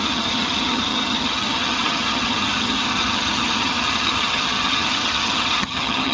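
Cincinnati tool and cutter grinder running free with its wheel spinning and not cutting: a steady motor hum and whine. A single click comes about five and a half seconds in.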